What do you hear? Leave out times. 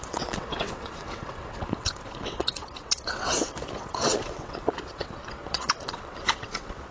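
Close-miked chewing of glazed pork belly: a dense, irregular run of short mouth clicks and smacks.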